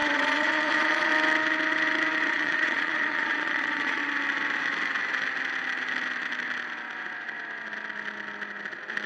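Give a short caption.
Motorcycle engine running at road speed, its revs rising and falling several times as the bike rides through bends, under steady wind rush.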